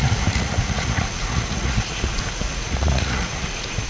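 Chairlift ride: a faint, uneven low rumble with scattered light clicks and knocks from the moving chair.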